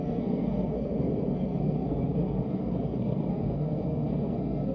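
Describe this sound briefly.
Homemade 1/2-inch Frosty T propane venturi burner firing into a small forge, a steady deep rush of burning gas.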